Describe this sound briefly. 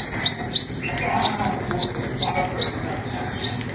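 A small bird chirping over and over.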